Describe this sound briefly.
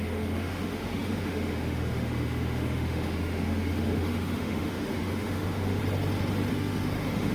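PAZ 320414-05 bus engine heard from inside the passenger cabin as the bus pulls away from a stop and gathers speed, its note stepping up and growing louder.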